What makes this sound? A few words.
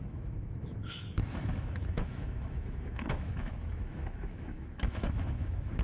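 fireworks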